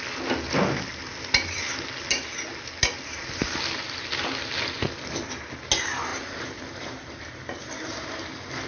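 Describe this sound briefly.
A spatula stirring and scraping a thick vegetable curry in a pan, with irregular sharp knocks against the pan over a steady sizzle.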